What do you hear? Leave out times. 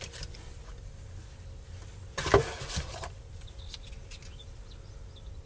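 Sauce squeezed from a plastic squeeze bottle onto a pita kebab.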